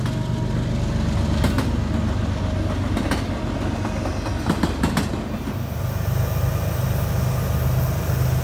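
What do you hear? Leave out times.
Freight trains passing close by: first a BNSF diesel locomotive's engine running as it leads a container train past.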